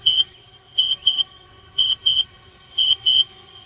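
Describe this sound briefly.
DJI Spark's remote controller beeping steadily in return-to-home mode.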